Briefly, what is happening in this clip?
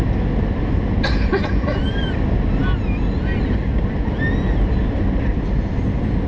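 Airliner cabin noise of an Airbus A319 on final approach: the steady low rumble of its jet engines and rushing air, heard from a window seat beside the wing.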